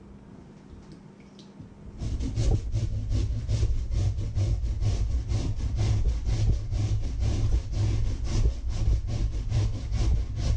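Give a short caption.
Peeled potato being grated on a metal box grater into a steel bowl.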